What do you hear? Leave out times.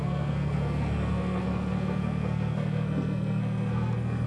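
KiHa 120 diesel railcar running along the line, heard from the driver's cab: a steady diesel engine drone under the running noise of the wheels on the rails.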